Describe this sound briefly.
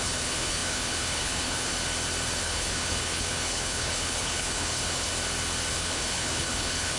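Steady hiss of recording-system noise with a faint electrical hum and a few thin high whine tones, otherwise unchanging.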